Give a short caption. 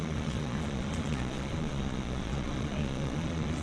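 City bus running along its route: a steady low engine and road noise with no sharp events.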